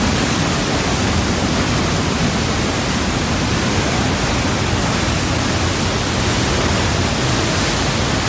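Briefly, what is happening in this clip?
Waterfall pouring down a narrow rock gorge: a loud, steady rush of falling water.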